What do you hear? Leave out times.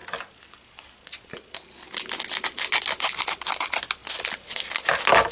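A Mythik TCG Twilight Immortal booster pack's wrapper being torn open and crinkled by hand.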